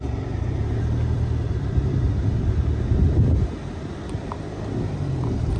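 Low, steady rumble of a car driving.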